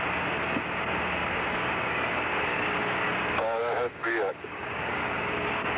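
Apollo 14 air-to-ground radio link hissing with static and a faint steady hum, with a short snatch of a voice coming through about three and a half seconds in.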